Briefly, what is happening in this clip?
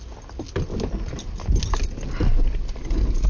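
Keys jangling amid a run of clicks, knocks and thumps as someone climbs into a pickup truck's driver seat.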